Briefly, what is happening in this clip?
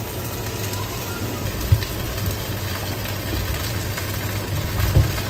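Chicken and rice cakes frying in a nonstick pan with a faint, steady sizzle.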